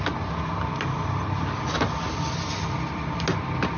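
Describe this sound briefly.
Plastic snap-fit clips of an HP laptop's case clicking and popping as the panel is pried apart by hand: about nine sharp snaps.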